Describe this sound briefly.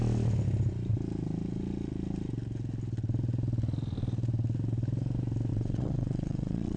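Bashan 250 quad's single-cylinder four-stroke engine running while riding over rough dirt tracks.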